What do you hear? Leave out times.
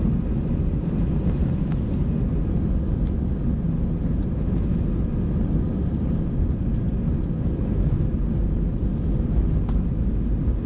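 Airbus A320 jet engines at takeoff power heard inside the cabin over the wing.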